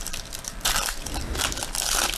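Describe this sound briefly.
Foil wrapper of a Topps baseball card pack being torn open and crinkled by hand.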